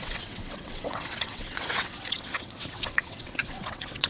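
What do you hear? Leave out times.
A person eating rice and fish curry by hand: fingers mixing and scraping the rice on the plate, and chewing, heard as many small, irregular clicks and smacks.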